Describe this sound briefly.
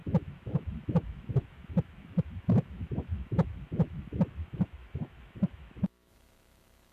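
Pulsed-wave Doppler audio from an 18-week fetus's heart.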